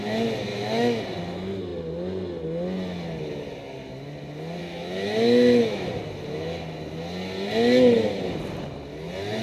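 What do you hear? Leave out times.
A 2008 Ski-Doo Summit XP snowmobile's two-stroke engine, heard from the rider's seat, revving in about six bursts as it pushes through deep powder snow.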